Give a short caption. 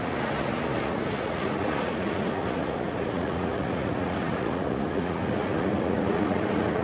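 Jet engine roar of a six-ship formation of USAF Thunderbirds F-16 Fighting Falcons.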